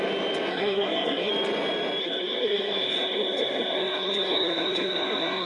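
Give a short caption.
MTH O scale model locomotive's sound system playing an EMD SD40-2 diesel sound file: a steady engine rumble with a whine that climbs slowly in pitch.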